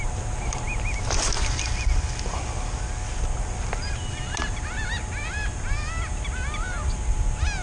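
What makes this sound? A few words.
waterbird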